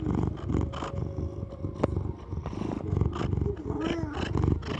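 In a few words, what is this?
cat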